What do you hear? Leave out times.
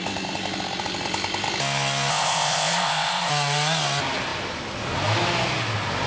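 Husqvarna two-stroke chainsaw running at high revs while carving into a fallen beech log.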